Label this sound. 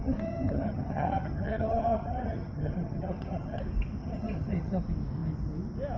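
applause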